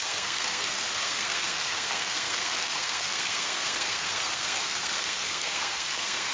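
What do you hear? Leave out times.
Steady rain, an even hiss of falling drops that holds the same level throughout.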